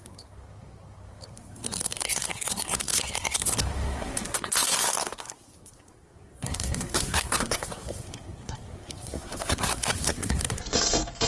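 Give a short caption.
A car tyre rolling over brittle plastic objects and crushing them, in a run of short cuts: sharp cracking, snapping and crunching of plastic, and squashed drink bottles giving way, with a few quieter stretches between.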